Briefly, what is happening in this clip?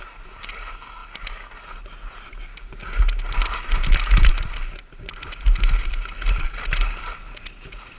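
Skis sliding and scraping over snow during a steep downhill run.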